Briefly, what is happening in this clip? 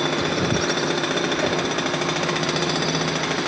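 Electric multiple unit approaching slowly over junction track.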